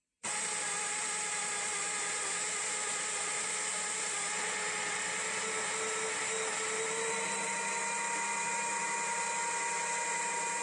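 Baratza Sette 270W conical burr grinder grinding a single dose of espresso beans. A loud, steady motor-and-burr whine starts about half a second in, then winds down with falling pitch as the grinder shuts off near the end.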